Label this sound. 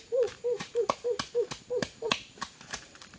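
pestle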